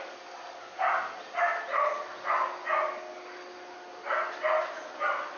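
A dog barking, about nine short barks in irregular groups, over a faint steady hum.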